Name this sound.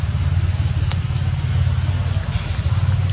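insect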